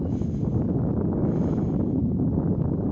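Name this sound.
dirt bike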